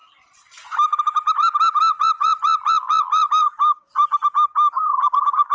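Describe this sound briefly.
Zebra dove (perkutut) cooing.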